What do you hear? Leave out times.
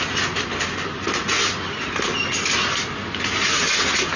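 Foam block rubbing and scraping against a plastic helmet shell as it is forced into place by hand.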